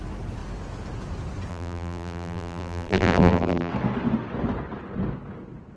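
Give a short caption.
Heavy rain pouring steadily during a thunderstorm.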